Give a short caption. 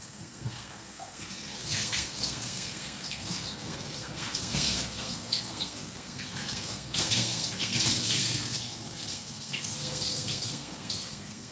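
Shower running: water spraying from a showerhead and splashing, with uneven surges in the spatter.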